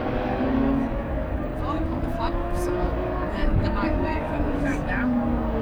british motorcycle grand prix 2022 ... moto two free practice one ... wellington straight opposite practice start ... dpa 4060s clipped to bag to zoom h5 ...